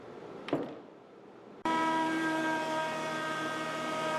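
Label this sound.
jointer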